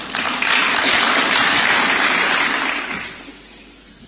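Audience applauding. The clapping starts at once, holds steady, and dies away about three seconds in.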